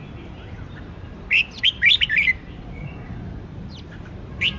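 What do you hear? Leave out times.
Red-whiskered bulbul singing.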